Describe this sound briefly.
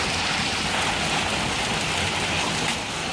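Small hail and heavy rain falling in a steady, dense hiss of stones and drops striking pavement and grass.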